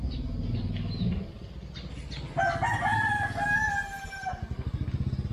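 A rooster crowing once, a single drawn-out call of about two seconds starting about two and a half seconds in, over a low rumble.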